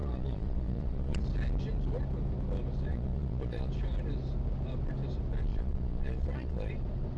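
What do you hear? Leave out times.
Vehicle engine and road noise heard from inside the cabin: a loud, steady low drone at constant speed, with indistinct voices over it.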